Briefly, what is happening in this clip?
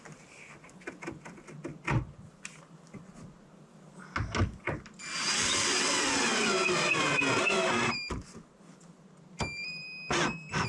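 Power drill driving screws in separate runs.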